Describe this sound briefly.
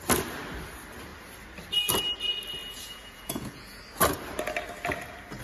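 Long steel pry bar knocking and levering against wooden shipping crates to open them.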